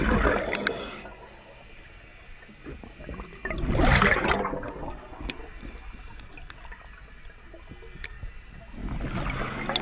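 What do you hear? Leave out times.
Scuba diver breathing through a regulator, heard underwater.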